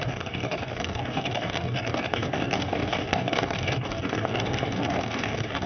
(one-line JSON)
{"title": "Tempelhofer Feld, Berlin, Deutschland - wind wheel, Almende Kontor", "date": "2012-12-28 13:30:00", "description": "wind is the protagonist on the Tempelhof field. this part, called Almende Kontor, is dedicated to an experimental urban gardening project. even on winter days people sit here and enjoy the sun and sky, or their self build wooden schrebergarten castles... an adventurous wind wheel emsemble rattles in the wind.\n(SD702, AT BP4025)", "latitude": "52.47", "longitude": "13.42", "altitude": "53", "timezone": "Europe/Berlin"}